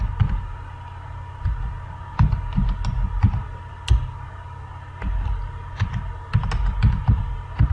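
Typing on a computer keyboard: irregular keystrokes in short uneven runs, over a faint steady hum.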